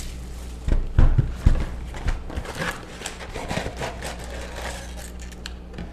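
A sealed trading-card hobby box being torn open by hand: sharp cardboard tears and clicks, loudest about a second in. Then softer rustling and crinkling as the stack of wrapped card packs slides out of the box.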